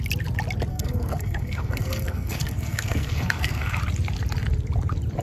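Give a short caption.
Shallow muddy water running and trickling through a rice-field channel, with many small splashes as fish wriggle in it, over a steady low rumble.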